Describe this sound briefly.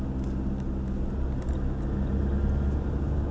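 Steady drone of a car's engine and tyres on a wet road, heard from inside the cabin.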